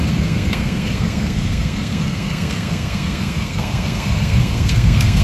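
Low rolling thunder rumbling on through rain, swelling toward the end, with a few sharp ticks.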